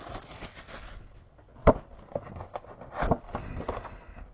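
Hard plastic card cases being handled: a short scraping rustle, then a few sharp clicks and knocks of plastic on plastic, the loudest about two seconds in.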